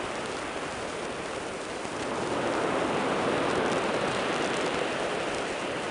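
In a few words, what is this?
surf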